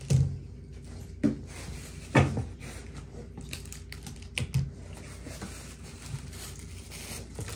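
Gloved hands handling stacks of die-cut stickers and photo cards on a table: a few sharp taps and clicks as cards are set down and squared, the loudest about two and a half seconds in, with light rustling and ticking of card in between.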